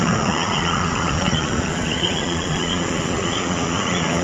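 Night insects such as crickets chirping steadily: high, short chirps repeating over a constant hiss.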